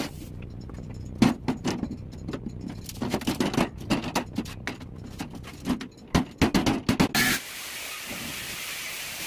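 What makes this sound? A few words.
metalworking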